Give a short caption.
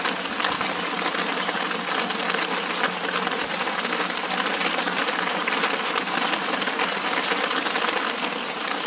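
Steady rain falling on leafy potted plants and flowers, a dense even patter of countless small drops.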